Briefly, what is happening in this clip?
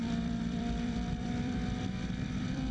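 Turbocharged four-cylinder race car engine revving up and down as the car rolls slowly.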